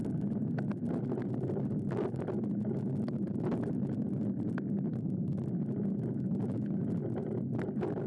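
Wind buffeting the microphone while riding a mountain bike along a dirt trail, a loud steady rumble with many small rattles and clicks from the bike on the rough ground.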